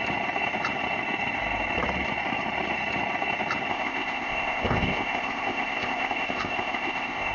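Propane camp stove burner running under a frying pan, a steady hiss, with a few faint ticks scattered through it.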